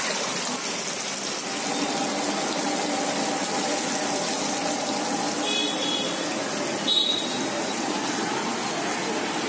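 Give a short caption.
Beef bondas deep-frying in a large iron kadai of hot oil, a steady sizzle.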